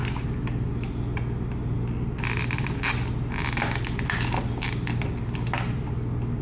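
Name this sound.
plastic packaging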